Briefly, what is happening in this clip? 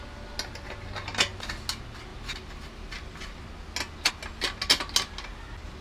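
Irregular small clicks and taps of plastic and metal as hands handle and fit the fuel pump and filter assembly into a scooter's fuel tank.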